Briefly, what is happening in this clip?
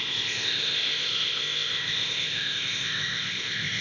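A steady engine drone whose pitch wavers gently up and down, over a steady hiss.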